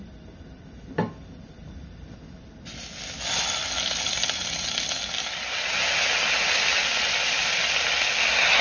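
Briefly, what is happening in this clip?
Water being poured into a nonstick pot over raw pork belly pieces.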